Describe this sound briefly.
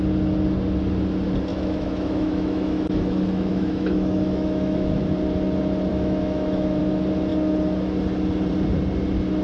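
Tigercat forestry machine's diesel engine and hydraulics running steadily.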